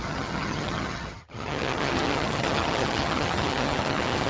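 A small mountain headwater stream rushing over rocks and low cascades, a steady even rush of water. It cuts out for a moment about one and a half seconds in, then comes back louder and unchanging.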